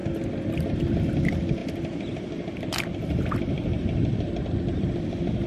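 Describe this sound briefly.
Steady low rumble with a faint hum.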